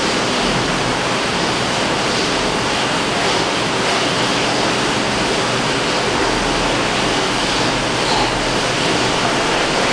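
Steady hiss of background noise, with a few faint scratches of chalk on a blackboard as a fraction is written.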